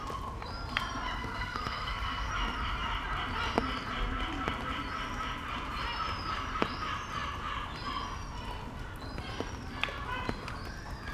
cats giardino, poreč, croatia - rain, umbrella, seagulls
rainy day, sleeping cats all over beautiful garden ...